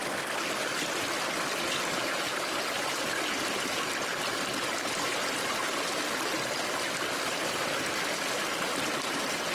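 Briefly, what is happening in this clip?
River water flowing steadily past the rocks, a continuous rushing trickle.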